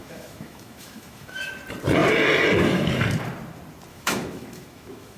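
A horse whinnying once, loud and rough, for about a second and a half, starting a little after one and a half seconds in. A single sharp knock follows about a second later.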